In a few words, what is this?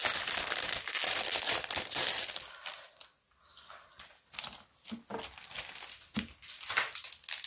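plastic packaging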